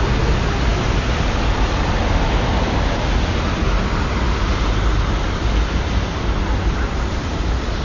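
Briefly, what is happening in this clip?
Steady city traffic noise on wet streets: a continuous low rumble with a hiss over it, mixed with light rain.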